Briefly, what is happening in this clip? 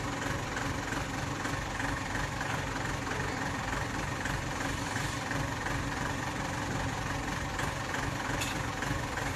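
Forklift engine idling steadily with a regular low pulse.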